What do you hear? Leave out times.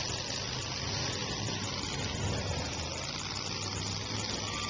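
Several demolition derby cars' engines running and revving at once, a loud, steady, dense noise with brief rising and falling whines now and then.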